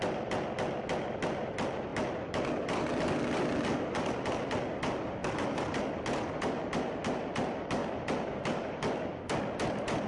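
Rapid, sustained rifle gunfire, about four shots a second.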